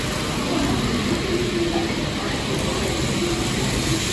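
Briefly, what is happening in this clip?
N gauge model trains running on a shop layout: a steady hissing whir of motors and wheels on the track.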